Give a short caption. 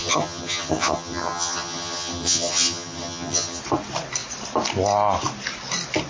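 Metal chopsticks clicking against dishes and tearing into a crisp pan-fried potato pancake, with chewing, in short scattered clicks and knocks.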